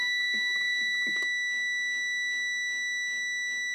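MPP Solar PCM-3012 charge controller's alarm buzzer sounding one steady, unbroken high beep: its fault alarm for an overload (fault 2) from too much current on the panel input.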